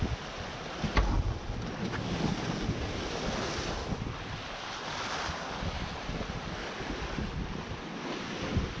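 Wind buffeting the microphone and the sea rushing past the hull of a racing sailboat, with a sharp thump about a second in.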